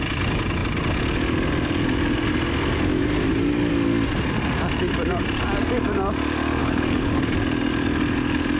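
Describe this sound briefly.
KTM enduro trail motorcycle's engine, heard from the rider's helmet camera.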